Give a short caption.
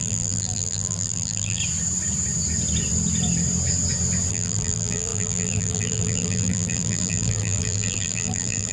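Insects drone steadily at a high pitch, with scattered short bird chirps over the top.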